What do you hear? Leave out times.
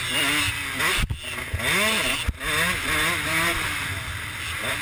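KTM 150 SX two-stroke single-cylinder motocross engine under hard riding.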